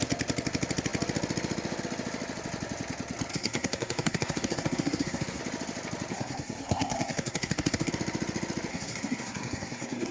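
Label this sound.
engine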